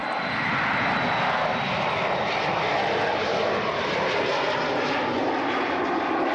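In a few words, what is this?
jet aircraft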